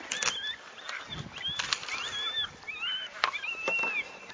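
Coyotes yipping and howling: a string of short, wavering high-pitched calls, several overlapping, with a few sharp clicks between them.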